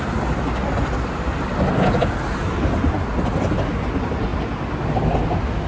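Street traffic: cars driving past on a city street, a steady mix of engine and tyre noise with a low hum underneath.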